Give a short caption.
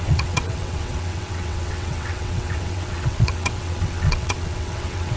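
Computer mouse clicking a few times, several of them in quick pairs, with small low knocks as the mouse is moved. A steady low electrical hum runs underneath.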